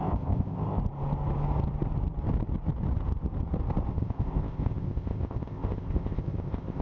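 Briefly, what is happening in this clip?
Mazdaspeed Miata's turbocharged 1.8-litre four-cylinder running at speed on track, heard from the open cockpit under heavy wind buffeting on the microphone.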